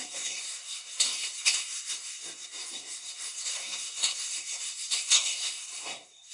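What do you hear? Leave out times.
Dishes being scrubbed by hand at a kitchen sink: a quick, irregular run of rasping scrub strokes.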